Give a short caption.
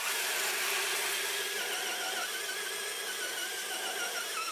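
Electric motor and gears of a radio-controlled scale pickup truck whining under load as it pulls a pallet sled across concrete, the pitch rising and falling with the throttle.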